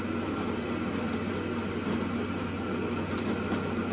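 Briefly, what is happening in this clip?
Drill press motor running with an end mill in a three-jaw chuck, milling aluminium plate as the XY table is cranked along.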